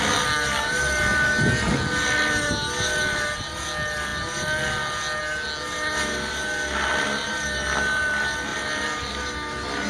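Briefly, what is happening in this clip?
Nitro-engined RC helicopter in flight: the small glow engine and rotors give a high, buzzing whine whose pitch wavers up and down continually as the throttle and pitch change.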